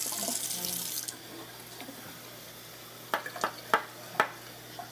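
Water running from a kitchen tap, stopping a little over a second in, then a handful of sharp clinks of dishes at the counter, mostly bunched together past the middle.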